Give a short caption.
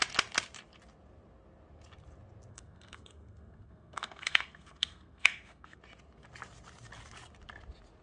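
Plastic wrapper of a Kinder Joy egg crinkling and tearing as it is unwrapped by hand, with the plastic capsule and its peel-off lid handled and opened. The crinkling comes in several short bursts, with single sharp clicks between them.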